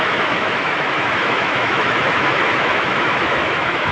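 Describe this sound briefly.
Heavy rain pouring steadily, with wind blowing: an even rushing hiss.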